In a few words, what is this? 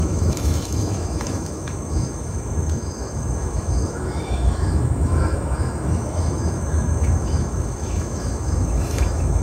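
cat chewing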